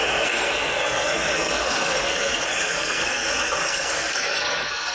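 Steady, loud noise with no clear tones or beats.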